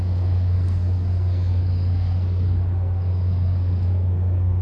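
A steady low hum with a faint hiss under it. The last note of a two-tone intercom door chime dies away at the very start.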